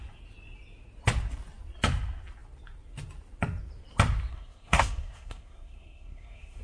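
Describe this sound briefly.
Fiskars XA3 machete chopping into a standing spruce trunk.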